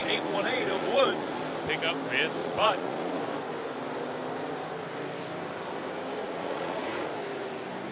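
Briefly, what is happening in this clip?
Engines of several dirt-track race cars running at racing speed around the oval, heard as a steady drone.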